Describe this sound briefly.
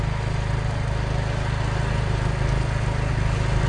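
Engine of a DAKR walk-behind two-wheel tractor with a mower deck running steadily under load while cutting tall dry grass.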